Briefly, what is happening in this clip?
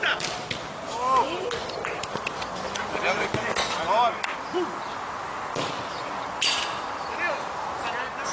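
Football kicked about on artificial turf: a string of sharp thuds of the ball being struck.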